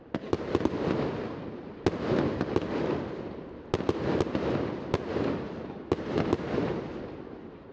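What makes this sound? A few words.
fireworks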